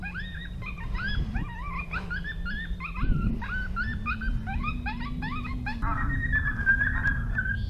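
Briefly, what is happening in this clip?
A chorus of coyotes yipping and yelping.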